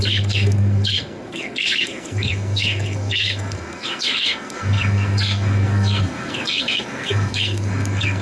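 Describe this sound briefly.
Budgerigar chicks chirping in quick, busy, high-pitched bursts.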